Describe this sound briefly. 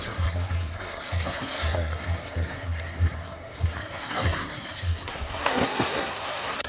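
Heavy splashing and thrashing of a swimmer in a swimming pool, with wind rumbling on the microphone.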